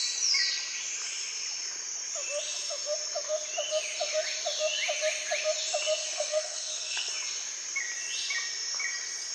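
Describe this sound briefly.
Bird and insect calls.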